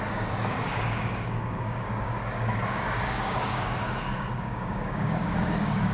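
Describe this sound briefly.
Car engine hum and road noise heard from inside the cabin during city driving, with a steady low drone underneath.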